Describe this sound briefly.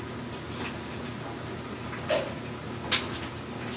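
Scattered light knocks and rustles as a person shifts about inside the drum of a front-loading washing machine, over a steady low hum.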